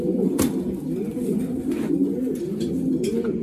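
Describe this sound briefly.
Racing pigeons cooing: many coos overlap in a continuous chorus, with a few light clicks and knocks from handling in the loft.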